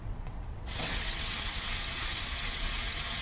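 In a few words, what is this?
cordless drill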